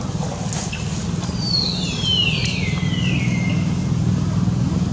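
A motor engine running steadily in the background with a low, even hum. About two seconds in, a high call glides down in pitch over about a second.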